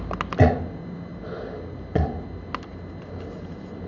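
Plastic push buttons on a programmable underfloor-heating thermostat clicking as they are pressed to step through the time and temperature settings. A quick run of about six clicks comes first, then two duller knocks and a few single clicks.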